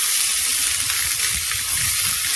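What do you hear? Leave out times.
Goya (bitter melon) and satsuma-age fish cake stir-frying in oil in a frying pan over medium to high heat: a steady sizzle, with chopsticks turning the pieces.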